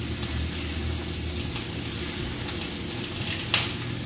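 Steak searing in a hot pan, sizzling steadily with faint crackles, and one sharp knock a little before the end.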